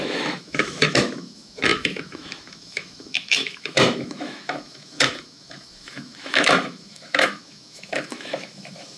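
Irregular clicks and light knocks of small hard parts being handled: a steering bracket and its nut being fitted onto a pedal-drive slide rail. The louder knocks come about three and a half seconds in, just after, and about six and a half seconds in.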